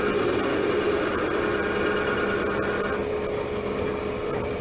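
Small metal lathe running steadily with a low hum while its cutting tool turns down a layered leather cue tip. A higher-pitched layer over the hum stops about two and a half seconds in.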